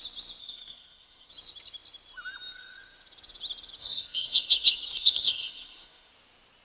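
Small birds chirping and twittering in quick, high-pitched trills, busiest about four and a half seconds in, with one brief lower whistle about two and a half seconds in.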